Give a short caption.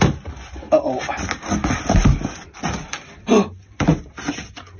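Cardboard box flaps being pulled open and the contents handled: irregular knocks and rustles of cardboard.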